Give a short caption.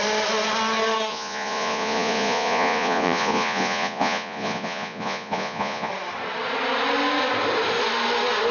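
Rally-style hatchback race car at full throttle on a hill climb.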